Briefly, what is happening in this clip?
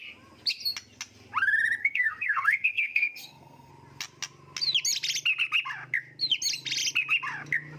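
White-rumped shama (murai batu) singing.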